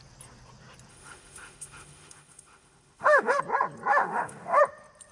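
A dog giving a quick run of about nine short, high-pitched yelps, each rising and falling in pitch, starting about halfway through after a faint start.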